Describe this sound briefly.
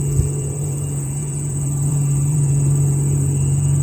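A steady, high insect chorus of crickets.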